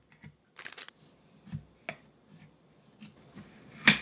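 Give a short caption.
Kitchen handling sounds: a plastic bag rustling, an enamelware plate and other dishes clinking and set down on a countertop, and a stretch of liquid being poured. These come as a string of separate knocks and clatters with short pauses between them.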